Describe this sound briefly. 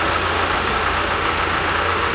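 Engine running steadily.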